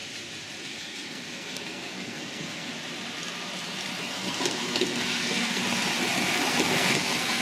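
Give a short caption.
TT-scale model trains running on the layout's track: a steady rushing noise of small wheels rolling over the rails with a faint motor hum.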